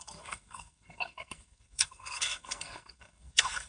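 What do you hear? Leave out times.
A person biting and chewing mouthfuls of packed shaved ice: an irregular run of crisp, crackly crunches throughout.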